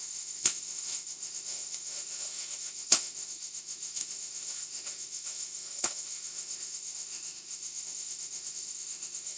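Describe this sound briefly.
Steady high-pitched trilling of night insects, pulsing rapidly without a break, with a few sharp clicks and knocks scattered through it.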